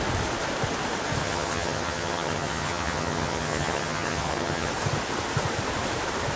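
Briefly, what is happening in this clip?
Steady rush of flowing river water.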